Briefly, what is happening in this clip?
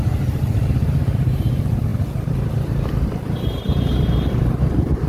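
Motorcycle riding along a wet road: steady engine rumble with wind buffeting the microphone.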